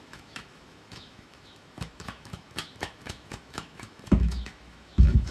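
Tarot cards being shuffled by hand: a run of quick light clicks and flicks, thickest in the middle, with two dull thumps about a second apart near the end.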